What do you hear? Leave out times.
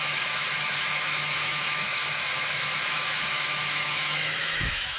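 Corded angle grinder with a flap disc grinding down a cast aluminum motorcycle engine case.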